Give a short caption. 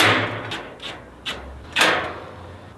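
Metal fire pit panels and parts knocking and clanking as they are fitted together, a run of light clicks and taps.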